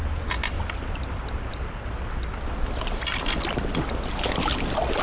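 Creek water rushing and sloshing around the angler's wading legs, with a few small splashes from about three and a half seconds in as a landing net is dipped into the water to scoop up a hooked trout. A low steady rumble runs underneath.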